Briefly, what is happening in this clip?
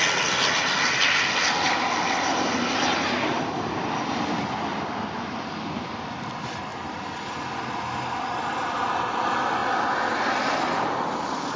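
ATR twin-turboprop airliner's engines and propellers on a low approach and landing: a steady drone with a whine that slides a little lower in pitch as the plane passes.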